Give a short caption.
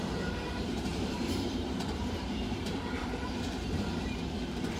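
Norfolk Southern double-stack intermodal freight train's well cars rolling past: a loud, steady rumble of steel wheels on rail, with a faint high wheel squeal and occasional clicks.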